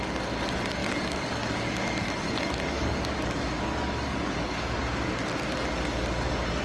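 Steady jet aircraft noise on an airport apron: an even rushing hiss with a faint high whine held at a constant pitch.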